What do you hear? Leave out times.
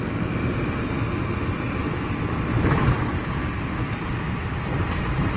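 Steady engine and road noise heard inside a moving car.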